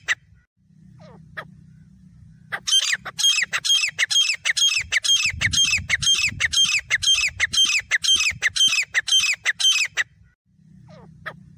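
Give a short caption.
Grey francolin calling.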